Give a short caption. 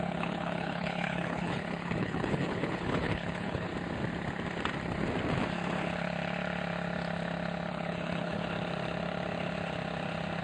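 Goes 450 quad bike engine running at a steady pace while towing a skier, over a continuous rushing noise.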